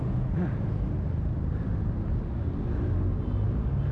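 Loud, steady wind rumble on a GoPro action camera's microphone while riding a mountain bike on the road.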